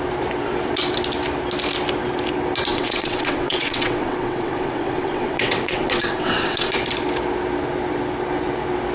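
Ratchet head of a torque wrench clicking in four or five short bursts as the 6 mm bolts of the brake caliper arm mount are tightened to 9 foot-pounds.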